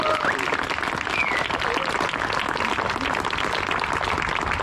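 Crowd applauding with steady, dense clapping, with a few whoops and cheers at the very start.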